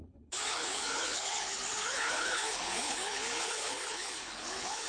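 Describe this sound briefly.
Several radio-controlled 4x4 off-road buggies racing on a dirt track.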